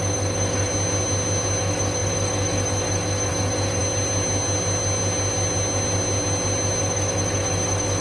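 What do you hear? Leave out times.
Hoover Dynamic Next washing machine in its final spin, holding a steady high speed: an even hum with fixed high-pitched whine tones from the motor.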